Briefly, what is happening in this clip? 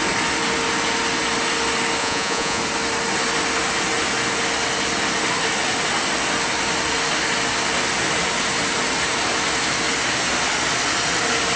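Moll folder-gluer running at production speed, about 40,000 cartons an hour, as carton blanks feed through its belts and rollers. It makes a loud, steady mechanical whir with a faint hum that fades in and out.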